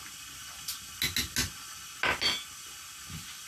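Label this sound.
spoon and pot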